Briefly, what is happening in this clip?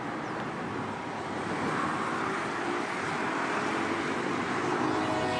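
Steady road traffic noise from cars on a multi-lane highway.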